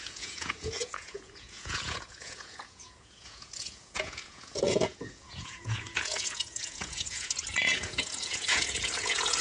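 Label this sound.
water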